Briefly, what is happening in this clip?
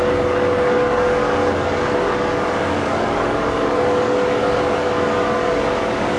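Hamm HD 150 tandem asphalt roller's diesel engine running steadily as it works, with a whine that comes and goes.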